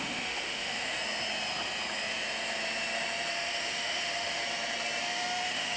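Electric hand mixer running steadily, its beaters mixing cake batter, with an even whine that holds level throughout.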